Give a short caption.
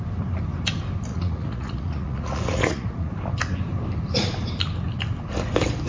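Close-miked eating sounds: soft, wet chewing and mouth noises with scattered crunchy bites and a few sharp clicks, over a low steady hum.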